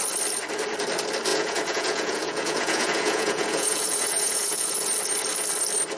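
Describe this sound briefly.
Drill press running at full speed, about 3150 rpm.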